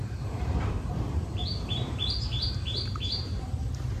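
A bird calling a quick series of about six high chirps, about three a second, each stepping up in pitch, starting about one and a half seconds in.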